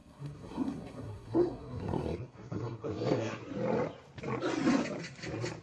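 Tigers growling and roaring in a string of short, rough calls separated by brief gaps.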